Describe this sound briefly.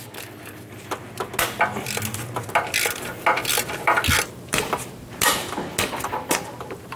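Hand ratchet and 14 mm socket working steel exhaust manifold nuts loose: scattered sharp metallic clicks and clinks of tool on metal.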